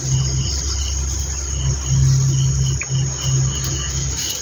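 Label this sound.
cricket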